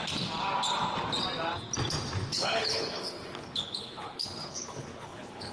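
Indoor basketball game: sneakers squeaking on the hardwood court and the ball bouncing in scattered sharp thuds, with players calling out indistinctly a couple of times.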